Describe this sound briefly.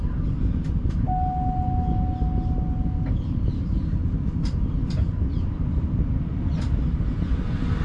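Siemens Combino tram pulling away from a stop, its traction motors whining upward in pitch as it accelerates, over a steady low rumble.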